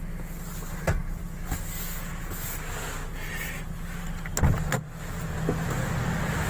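Sharp clicks of a car's door handle and latch inside the cabin: a single click about a second in, then two loud clacks about a third of a second apart near the middle, over a steady low hum.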